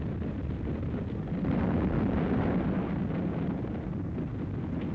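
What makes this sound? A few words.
gunfire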